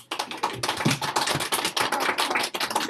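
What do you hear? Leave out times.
A group of children clapping.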